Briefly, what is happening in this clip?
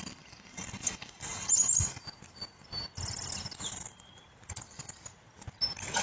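Small songbirds chirping and calling in short high notes.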